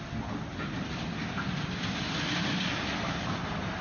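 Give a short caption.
Demolition noise from an excavator tearing down a building: the machine's engine running under surges of crunching, scraping debris, loudest several times.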